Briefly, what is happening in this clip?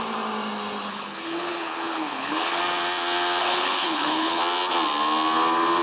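Formula Student race car engines revving hard as the cars accelerate, the pitch climbing and falling back sharply at each gear change, several times over.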